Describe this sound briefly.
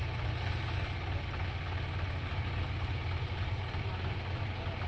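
John Deere tractor's diesel engine idling steadily.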